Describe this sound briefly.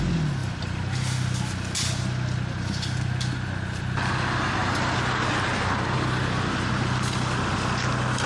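IHI mini excavator's diesel engine running at working revs with the hydraulics.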